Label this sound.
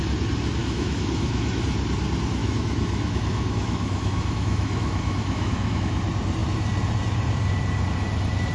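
train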